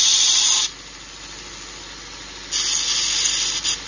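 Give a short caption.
1x42 belt sander grinding the cut end of a small piece of stainless steel bar to deburr it.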